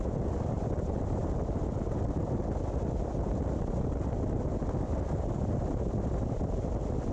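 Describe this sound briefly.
A car driving steadily along the road: a constant low rumble of tyre and wind noise.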